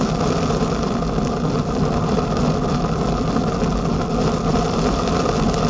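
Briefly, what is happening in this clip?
Steady rumble and rattle of a bicycle rolling over asphalt, picked up through a camera mounted under the handlebar.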